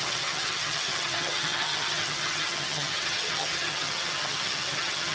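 Steady rush of stream water flowing over rocks into a river pool, an even hiss that does not change.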